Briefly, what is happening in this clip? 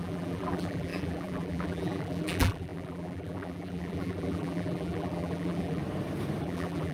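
Indesit IDC8T3 condenser tumble dryer running mid-cycle: a steady motor and drum hum.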